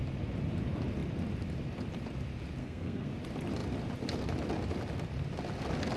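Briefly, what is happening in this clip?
Heavy rain and hail in a storm: a steady low rush.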